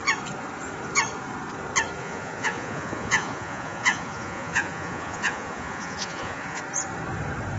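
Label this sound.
bird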